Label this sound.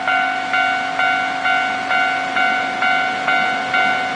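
passing train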